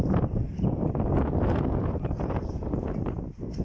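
Wind buffeting the phone's microphone: a steady low rumble with scattered short crackles.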